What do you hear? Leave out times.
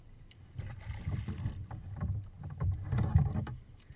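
Water splashing and knocks around a kayak as a striped bass thrashes at the surface beside the boat.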